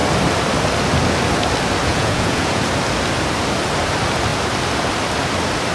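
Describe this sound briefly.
Steady rain hissing on the road and roofs.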